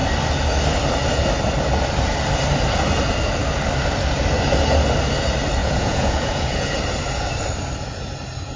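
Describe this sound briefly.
Amtrak Auto Train's enclosed auto-carrier cars rolling past, a steady loud rumble of steel wheels on rail.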